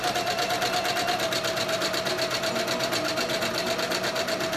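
Husqvarna electric sewing machine running steadily at speed, sewing a long basting stitch: a constant motor whine with a rapid, even clatter of the needle stitching.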